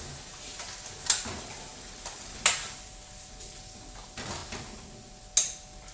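Kitchen utensils and containers being handled, giving scattered sharp clicks and knocks, three of them louder, over a faint steady hum.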